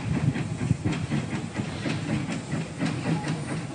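Small steam tank locomotive running toward the listener: quick, regular exhaust beats with a steady hiss of steam.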